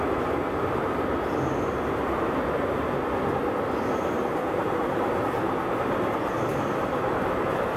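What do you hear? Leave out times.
Steady running noise of a biscuit production line's machinery: tunnel oven and mesh conveyor belts carrying biscuits.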